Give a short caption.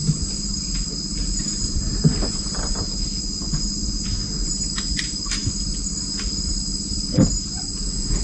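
Steady high-pitched night chorus of crickets and other insects, with a few dull knocks.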